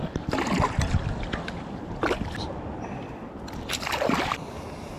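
Bream splashing at the water's surface in short bursts, three times. The last and largest splash comes about four seconds in, as the fish is shaken off the fly and drops back into the water.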